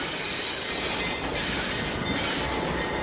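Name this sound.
locomotive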